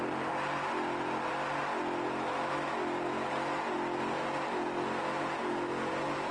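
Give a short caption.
Pickup truck doing a burnout: its engine is held at high revs with the hiss of spinning, smoking tyres, loud and steady.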